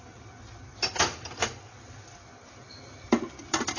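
Ingredients such as green chilli dropped into a plastic blender jar, giving short knocks and taps against the jar: a cluster about a second in and another near the end.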